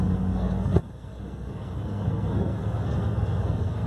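Bus engine and road noise heard from inside the cabin: a steady low hum that cuts off sharply about a second in, then builds back up over the next second or so.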